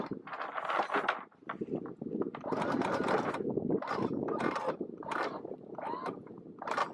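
Anchor windlass hauling in chain in short, irregular spurts, making a weird strained sound because the chain is under too much tension after snagging on something on the bottom.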